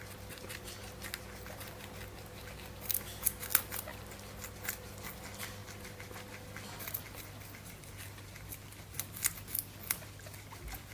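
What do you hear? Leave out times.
Guinea pigs chewing raw carrot slices: faint, irregular crunching clicks that come in a few denser clusters, over a faint steady hum.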